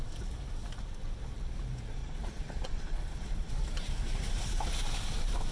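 Vehicle driving slowly over a rough gravel trail, heard from inside the cab: steady low engine and road rumble with scattered knocks and rattles. Tyre noise swells into a louder hiss about four and a half seconds in.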